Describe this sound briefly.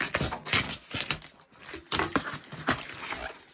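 Plastic mailer bag being torn open and handled: irregular crinkling and tearing, with a few sharp snaps.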